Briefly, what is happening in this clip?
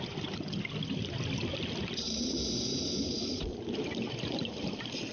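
Scuba breathing heard underwater through a regulator: a hiss on each inhale alternating with a rumbling gush of exhaled bubbles, about four slow breaths.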